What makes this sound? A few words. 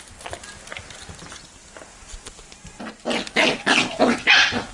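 dog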